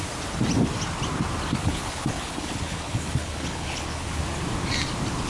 Soundscapes > Nature
countryside-day-breeze and birds 1
ambiance recorded in a farm near a route. Very few vehicles passing by.
ambiance, birds, breeze, countryside, sunny